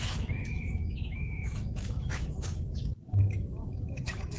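Small birds chirping in short calls over a steady low rumble, with rustles and clicks of handling close by. About three seconds in there is a short dull thump as a float fishing rod is lifted.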